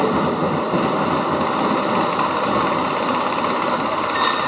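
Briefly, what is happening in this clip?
Small caterpillar-themed children's roller coaster train running along its steel track, a steady rolling noise with a few faint clicks.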